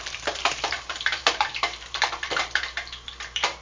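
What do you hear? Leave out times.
Breaded walleye fillets frying in a saucepan of very hot oil: a dense crackle and sizzle of popping oil.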